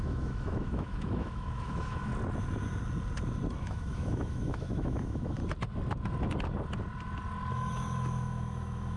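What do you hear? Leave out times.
Boat outboard motor running steadily at trolling speed, a low hum with a thin whine above it, with wind on the microphone. Scattered knocks and thumps come from a landed California halibut being handled on the carpeted deck.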